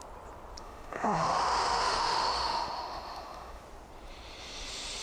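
A man's slow, deep breathing: a long, sighing exhale out through the mouth that starts about a second in with a brief voiced sound dropping in pitch and fades over about two seconds, followed near the end by a quieter inhale through the nose.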